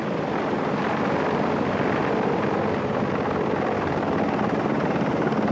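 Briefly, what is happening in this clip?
Lockheed AH-56 Cheyenne compound helicopter flying low past.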